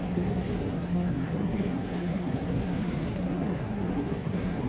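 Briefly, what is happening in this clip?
Steady low machine hum with a constant hiss from equipment running in the room, broken by a few faint clicks.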